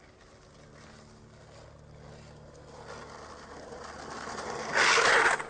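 Skateboard wheels rolling over asphalt, growing louder as the board comes closer, with a low steady hum underneath. Near the end comes a loud rough scraping burst lasting under a second.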